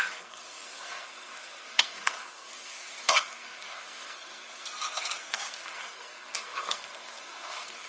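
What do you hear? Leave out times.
Chicken frying in curry paste in a nonstick pan, sizzling loudly.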